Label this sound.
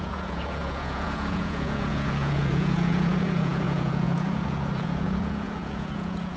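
shower sprayer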